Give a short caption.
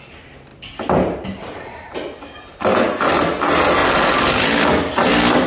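Cordless power driver running in bursts, driving a screw through a wooden brace into the workbench frame.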